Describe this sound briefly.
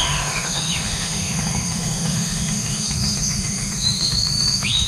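Small birds chirping in short falling calls, over a steady high insect drone and a constant low rumble.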